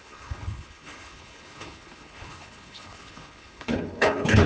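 Chicken cubes being cooked and stirred into sautéing onions in a pot, with faint small clicks, then a much louder burst of noise about three and a half seconds in that lasts just over a second.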